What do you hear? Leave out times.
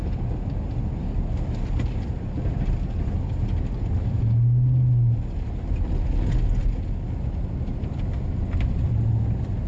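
Dodge Ram Rumble Bee pickup heard from inside the cab while driving: a steady low drone from its 5.7 L Hemi V8 with tyre rumble on a narrow paved road.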